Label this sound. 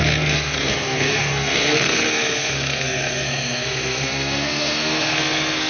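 cut-off saw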